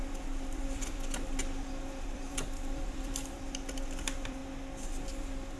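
Light, irregular plastic clicks and taps of hands handling a control circuit board and fitting a wire connector to it, over a faint steady hum.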